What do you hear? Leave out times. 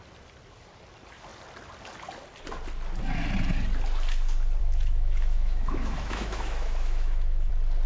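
Water lapping and splashing in swells against a wooden dock.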